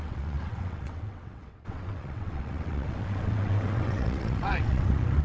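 Low steady rumble of an idling vehicle engine outdoors, with wind noise on the microphone; the sound drops out briefly about one and a half seconds in. A man says "hi" near the end.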